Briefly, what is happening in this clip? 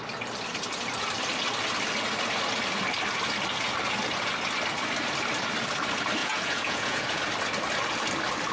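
1977 Kohler Pompton lowboy one-piece toilet flushing.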